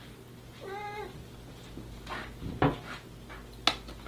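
A domestic cat meows once, a short call about a second in. Two sharp knocks follow near the end and are the loudest sounds.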